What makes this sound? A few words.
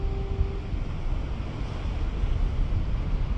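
ocean waves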